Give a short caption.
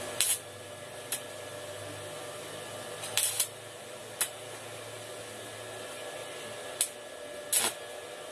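Stick (arc) welding on a steel tube frame: a steady buzzing hiss from the arc, broken by irregular sharp cracks.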